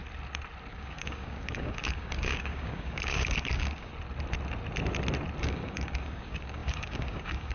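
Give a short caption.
Riding sound from a bicycle-mounted camera.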